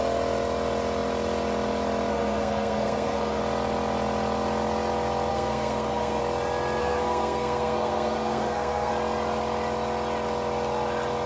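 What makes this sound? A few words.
truck engine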